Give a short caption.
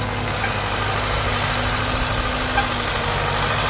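Tractor diesel engine running steadily under load as it pulls a disc harrow through ploughed soil.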